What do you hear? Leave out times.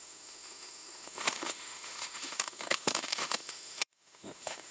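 Steady insect chirping.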